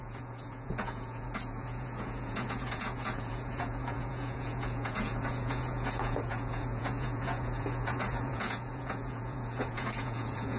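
Handheld whiteboard eraser wiping and rubbing across a whiteboard, with many short scattered scrapes and taps as it is pressed and moved over the board. A steady low hum runs underneath.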